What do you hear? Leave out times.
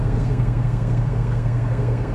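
Narrowboat's inboard diesel engine running steadily at slow cruising speed, a constant low hum.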